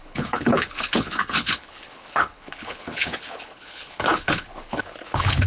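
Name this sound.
firewood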